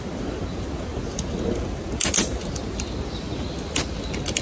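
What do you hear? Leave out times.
Sharp small clicks from hands handling small things by the fire pit.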